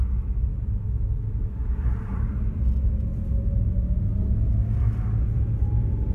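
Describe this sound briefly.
Car driving, heard from inside the cabin.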